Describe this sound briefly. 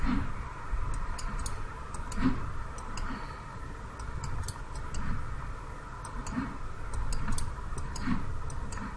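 Computer mouse clicking at irregular intervals as cut points are placed one by one, over a steady background hum.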